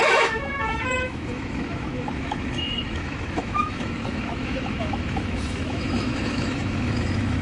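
Tata Ultra 1918 truck moving off with its engine running low and steady, and a short, loud horn toot about a quarter second in.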